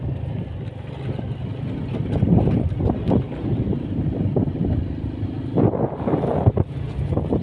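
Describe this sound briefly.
A vehicle's engine running under way.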